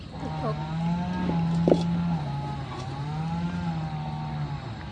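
An engine runs steadily, its pitch slowly rising and falling. A single sharp clank about two seconds in, as a steel wok is set onto a clay charcoal stove.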